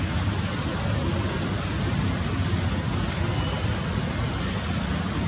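Steady outdoor background noise: a low rumble under a constant high hiss, with no distinct calls or knocks.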